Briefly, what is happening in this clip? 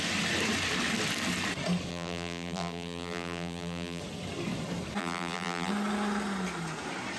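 Chicken sizzling in oil in a large aluminium cooking pot over a gas burner.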